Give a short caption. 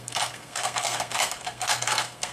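A Type A 3x3 speed cube being turned fast.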